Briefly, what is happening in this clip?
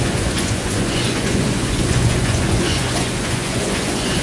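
Steady rain falling, with thunder rolling and rumbling several times.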